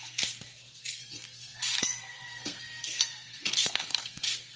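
Distributor and its leads being handled and worked back toward their housing on a Suzuki 12-valve engine: scattered sharp clicks, knocks and short scrapes of metal and plastic parts.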